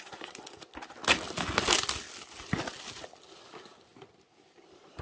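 Plastic wrapping being cut with a knife and pulled off a cardboard box, crinkling and tearing. It is loudest from about a second in to past the middle, then dies down to a few faint rustles.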